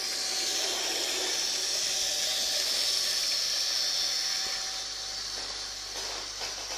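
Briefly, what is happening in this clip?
Märklin Z-gauge E40 model electric locomotive running with a freight train.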